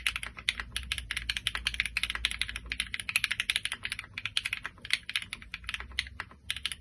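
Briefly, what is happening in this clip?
Typing on a D84 V2 75% gasket-mount custom mechanical keyboard with an aluminium plate and KTT Strawberry linear switches lubed with Krytox 205g0.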